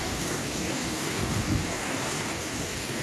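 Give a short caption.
Tropical cyclone wind and heavy rain: a loud, steady rush with a low, surging rumble from the gusts.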